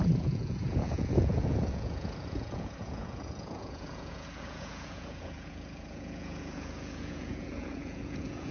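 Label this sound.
wind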